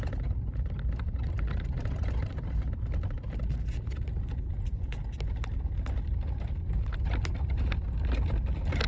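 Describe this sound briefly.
Vehicle driving over a rough stubble field, heard from inside the cab: a steady, loud low rumble with frequent rattles and knocks from the bumpy ground.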